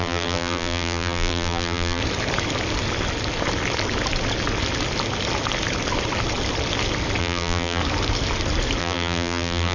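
Water pouring and trickling steadily through small plastic pipes into wet sand, with faint scattered drips.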